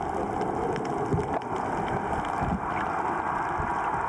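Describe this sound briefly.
Steady muffled underwater noise picked up by a camera held in the sea, with water gurgling against it.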